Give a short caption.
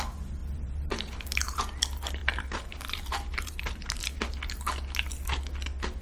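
Close-miked biting and chewing of a crunchy crocanche choux pastry with a crisp sugared crust: irregular crisp crunches throughout.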